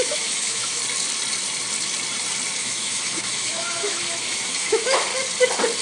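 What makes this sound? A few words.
faucet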